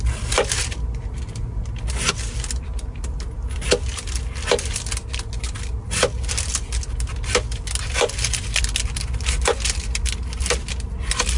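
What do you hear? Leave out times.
Handling noises over a steady low hum.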